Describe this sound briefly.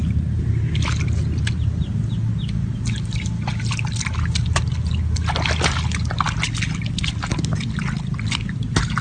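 Shallow paddy water sloshing and trickling as a hoe digs and scrapes in the wet mud, with scattered short splashes and knocks over a low steady rumble.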